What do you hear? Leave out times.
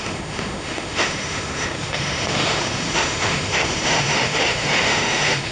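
An RC rock crawler clambering over boulders: scattered clicks and scrapes of its tyres and chassis on rock, with footsteps in dry pine needles.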